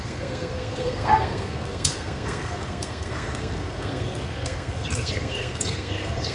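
Outdoor ambience in a monsoon wind: a steady low rumble of wind on the microphone, broken by scattered short bird chirps and a few sharp high ticks.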